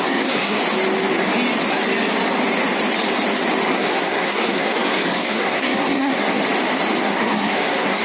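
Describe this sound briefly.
Steady, loud running noise of a fertilizer bagging line, with an inclined belt conveyor carrying granular fertilizer from a feed hopper up to the bagging machine.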